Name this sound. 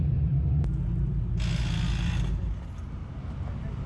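race car engine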